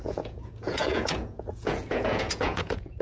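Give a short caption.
Knotter mechanism of an old grain binder tripped by hand: irregular metal clicks, clanks and rattles of the linkage as it rolls around, while it is being tested to see whether it ties and cuts the twine. A steady low hum runs underneath.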